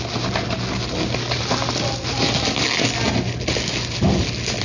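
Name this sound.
plastic packaging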